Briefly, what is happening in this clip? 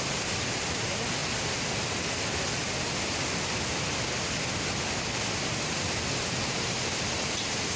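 Steady rushing of the Narmada River's white water pouring through the narrow gorge at Dhuandhar Falls, an even, unbroken noise.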